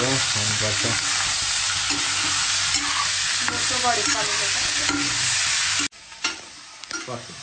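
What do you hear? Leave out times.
Steady crackling sizzle of food frying in a pan, with faint voices in the background.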